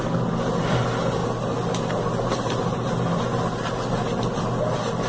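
Steady low background hum, with a few faint light clicks and rustles as hands press a satin ribbon flower and lace onto a small straw hat.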